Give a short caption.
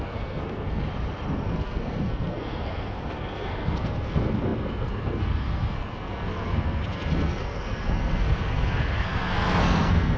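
Wind buffeting the microphone of a camera riding on a moving bicycle.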